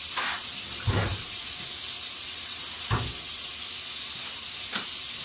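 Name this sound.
objects set down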